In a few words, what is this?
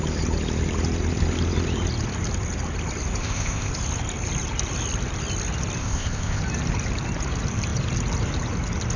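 water trickle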